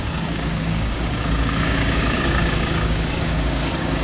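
A vehicle engine idling steadily, a continuous low rumble.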